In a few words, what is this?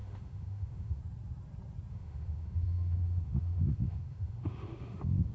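animal call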